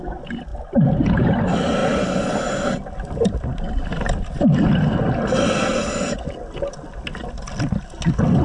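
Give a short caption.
Water gurgling and sloshing around a camera in the water.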